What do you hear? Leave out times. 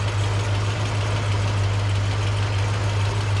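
1971 Cadillac Eldorado's 500-cubic-inch V8 idling steadily, heard close up at the open engine bay, with an even low drone.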